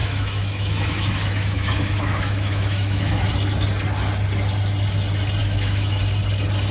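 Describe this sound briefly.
Aquarium water running steadily, as from a filter return, over a constant low hum from the tank's pump.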